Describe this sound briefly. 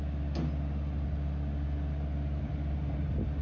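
Doosan DX85R 8.5-tonne excavator's diesel engine running steadily while the machine slews and works its boom, with three sharp knocks spread through.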